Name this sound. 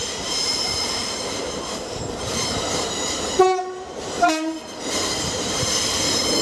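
train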